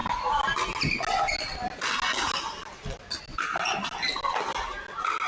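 Pickleball paddles hitting a hollow plastic ball during a rally, a string of sharp, irregular pops about a second apart.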